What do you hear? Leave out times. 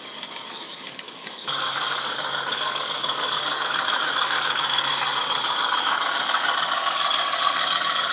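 Recorded diesel engine and turbocharger sound of a Hornby Class 50 model locomotive, played by its DCC sound decoder through a small square passive-radiator speaker, mixed with the clicking clatter of model wagon wheels running over the track.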